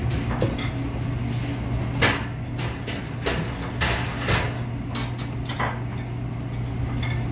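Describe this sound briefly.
Commercial kitchen clatter: knife strokes on a cutting board while pork loin is sliced.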